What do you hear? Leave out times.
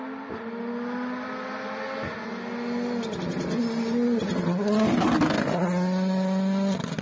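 Ford Puma Rally1 car's turbocharged four-cylinder engine at full throttle on a gravel road.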